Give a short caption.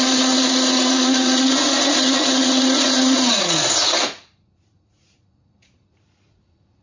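Cuisinart DBM-8 Supreme Grind burr mill grinding whole coffee beans: a steady electric motor whine with the grinding of beans.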